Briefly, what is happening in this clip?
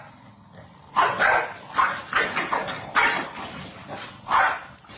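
Corgis barking.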